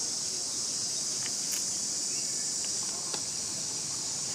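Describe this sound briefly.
Steady, high-pitched insect chorus, unchanging throughout, with a few faint clicks.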